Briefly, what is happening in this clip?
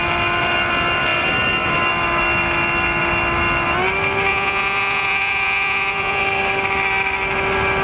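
Motor and propeller of an FPV RC plane, heard from its onboard camera.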